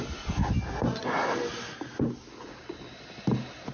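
Cardboard retail box being handled: rustling as the inner box comes out of its paper sleeve and is turned, with a few short knocks and taps, the loudest about a second in and just after two seconds.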